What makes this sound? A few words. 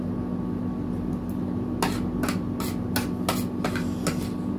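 cutlery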